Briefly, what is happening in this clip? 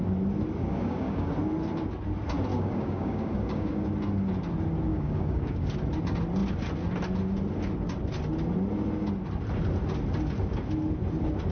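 Rally car engine heard from inside the cabin at speed on gravel, revving up and dropping again and again through gear changes and lifts, with frequent sharp clicks and knocks of gravel against the car.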